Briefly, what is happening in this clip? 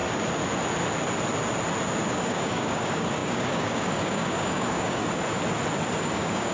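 Steady rushing of a muddy river flowing past the bank, an even wash of water noise, with a thin high steady whine above it.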